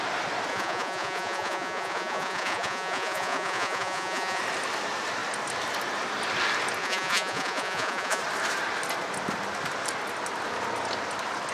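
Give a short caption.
Steady rain hiss, with scattered sharp taps of single drops landing close by.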